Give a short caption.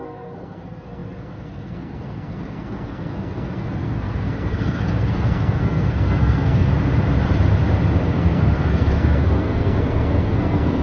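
GE diesel locomotive air horn sounding a crossing warning: a long blast, a short blast and a final long blast, a chord of several notes. After the horn stops.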